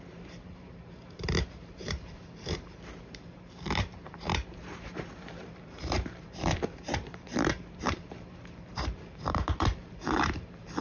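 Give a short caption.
Mora 106 carving knife slicing shavings from an oak spoon blank.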